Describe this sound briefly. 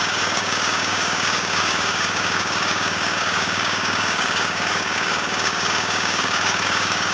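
Powered fodder chaff cutter (toka) running steadily and loudly as green fodder is fed into its flywheel-driven blades.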